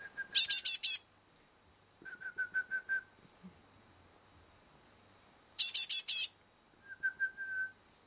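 Fledgling great tit calling: two loud bursts of four or five rapid, high, squeaky notes, about five seconds apart. Between them come softer rows of short notes on one lower, steady pitch.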